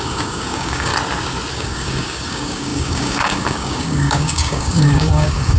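A metal ladle stirring thick green curry in a stainless steel pot: the ladle scrapes and clinks against the pot several times, most sharply near the end, over a steady low hiss.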